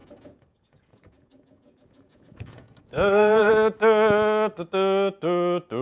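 A man humming a slow tune in long held notes, starting about three seconds in.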